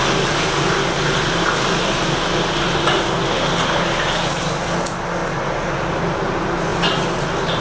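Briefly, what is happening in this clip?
Steady roar of a commercial kitchen's gas wok burners and extraction fan.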